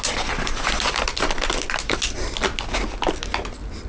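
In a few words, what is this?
paper wrapper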